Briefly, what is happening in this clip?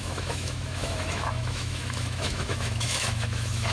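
Land Rover LR3 engine running under load at low speed as the truck crawls up a steep rocky gully, a steady low drone that shifts in pitch late on, with a few sharp knocks.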